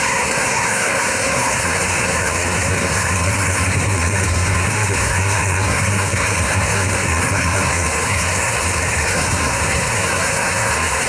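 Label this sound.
engine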